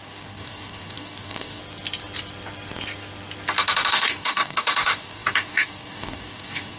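Rapid metallic ratcheting clicks from a hand tool working a bolt on a scooter's front fork and shock mount: one quick run about halfway through, a second shorter run just after, then a couple of single clicks.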